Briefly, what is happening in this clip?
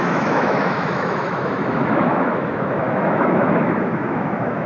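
Formation of Canadair CT-114 Tutor jets, each with a single turbojet, flying past overhead.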